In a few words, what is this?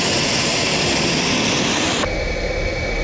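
jet engine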